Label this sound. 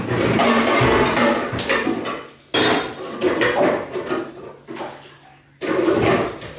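dishes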